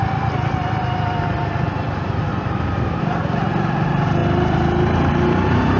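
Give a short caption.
Small motorcycle engine running on the move, with a steady rush of air and road noise.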